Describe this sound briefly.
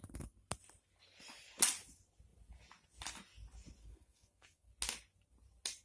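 Wooden Tetris-shaped puzzle pieces clacking against each other and the wooden tray as they are handled and fitted in.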